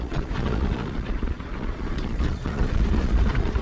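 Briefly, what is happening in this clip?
Mountain bike rolling fast down a dirt and gravel trail: tyre noise over the gravel with frequent knocks and rattles from the bike over bumps, and wind on the microphone.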